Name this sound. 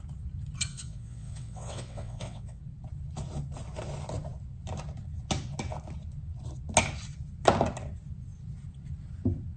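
knife sharpener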